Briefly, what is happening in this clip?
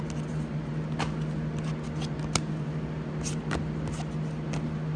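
Football trading cards flipped through by hand one at a time.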